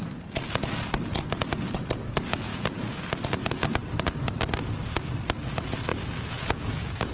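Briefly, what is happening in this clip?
Aerial fireworks display.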